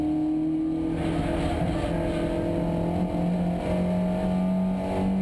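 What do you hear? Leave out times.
Race car engine heard from inside the cockpit under hard acceleration.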